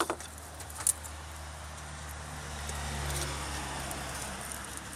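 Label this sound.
rumble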